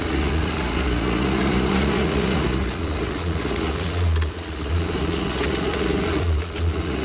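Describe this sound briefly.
ATV engine running while riding, its revs repeatedly rising and falling as the throttle opens and closes.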